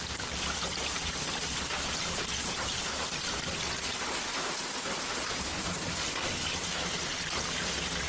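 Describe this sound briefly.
Water from the long metal spout of a watering can pouring and trickling onto potting soil in seeded pots, with two brief pauses.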